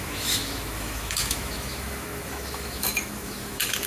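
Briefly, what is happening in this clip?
Light metal clicks and clinks from an automatic transmission's steel 3-4 clutch drum and its parts being handled. They come irregularly.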